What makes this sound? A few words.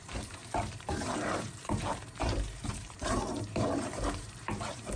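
stirring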